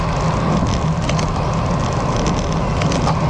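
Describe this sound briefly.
Wind buffeting the microphone and tyre noise from riding along city streets, a steady low rush with passing traffic.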